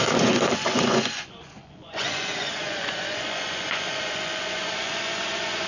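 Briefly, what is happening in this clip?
Cordless drill drilling mounting holes through a fiberglass front bumper for a carbon fiber splitter.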